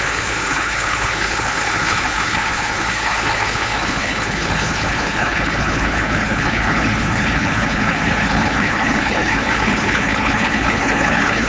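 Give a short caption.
An engine running steadily.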